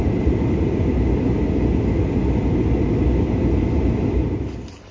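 Steady low rumble of a vehicle, heard from inside it, fading out near the end.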